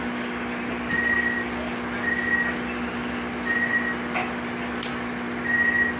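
A metal tripod light stand being handled and fastened: one sharp click about four and a half seconds in, with a couple of fainter knocks, over a steady low hum and a short high squeak that recurs every second or two.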